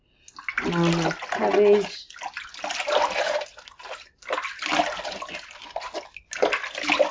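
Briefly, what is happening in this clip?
Hands scrubbing fruit and vegetables in a plastic basin of water: irregular splashing and sloshing.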